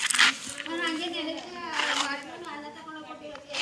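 Speech only: a voice talking quietly.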